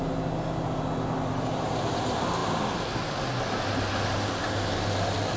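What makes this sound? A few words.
truck engine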